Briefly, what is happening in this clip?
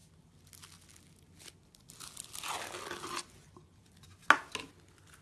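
Tiny silver beads crackling and crunching as fingers press and stir them, first as scattered faint crackles.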